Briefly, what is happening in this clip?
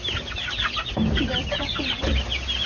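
A flock of chickens peeping and clucking without pause, many rapid high calls overlapping. Scattered knocks and rustling come through.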